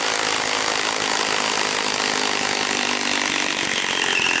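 Milwaukee 2960-20 cordless impact wrench hammering steadily as it drives a lag bolt down into a wood stump. Near the end its motor whine falls in pitch.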